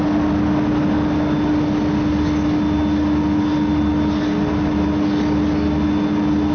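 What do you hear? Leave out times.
Terminal machinery of a Montaz Mautino detachable gondola running: a steady mechanical hum with one constant tone and a low rumble. A few short clicks come as cabins roll through the station.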